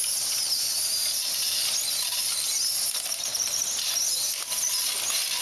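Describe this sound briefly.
Electric drive motors and gears of small remote-controlled combat robots whining steadily as they drive at and push against each other, with faint wavering shifts in pitch.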